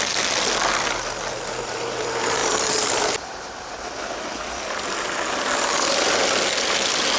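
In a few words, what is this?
toy train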